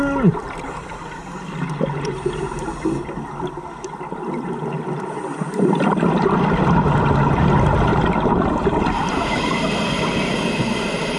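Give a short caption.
Scuba diver breathing through a regulator underwater.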